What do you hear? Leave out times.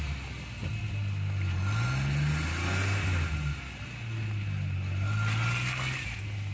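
Mini pickup truck's small engine revving up and down several times while it drives through deep mud.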